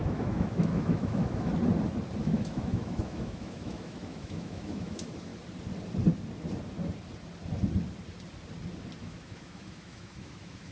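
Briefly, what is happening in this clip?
Heavy rain falling steadily on a screened pool enclosure.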